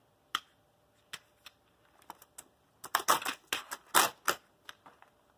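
Laptop keyboard keys clattering under dogs' paws: a single click about half a second in, a few scattered taps, then a rapid flurry of key presses in the middle.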